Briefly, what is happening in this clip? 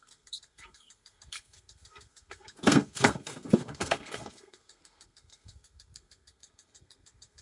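Scattered small knocks, clicks and rustles of hands working a fishing hand line and hook in a wooden boat.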